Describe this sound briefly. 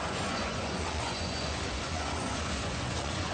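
Loaded freight cars rolling past at close range over a grade crossing: a steady rumble of steel wheels on rail.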